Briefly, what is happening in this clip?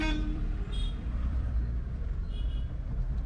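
Vehicle horns tooting in traffic.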